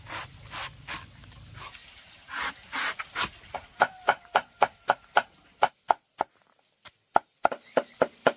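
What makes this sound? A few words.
chopping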